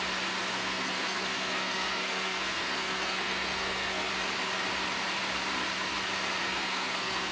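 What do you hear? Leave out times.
Countertop blender running at a steady full speed, blending mango chunks and water into juice.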